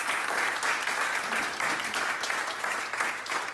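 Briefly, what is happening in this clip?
Audience applauding.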